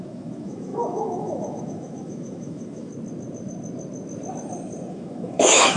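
A cricket chirping in a rapid, even, high-pitched pulse. Near the end a sudden loud burst of noise lasts about half a second.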